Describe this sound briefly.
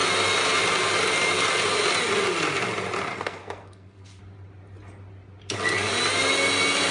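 Electric mixer-grinder with a steel jar grinding herbs, chillies and curd into a wet green paste.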